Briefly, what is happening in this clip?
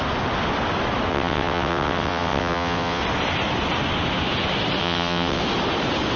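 Ocean surf washing over shoreline rocks: a steady, unbroken rushing noise.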